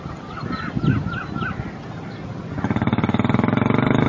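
Birds call in a quick series of wavy notes; then, about three seconds in, the engine of an approaching diesel-electric locomotive rises into a steady, rapidly pulsing drone that becomes the loudest sound.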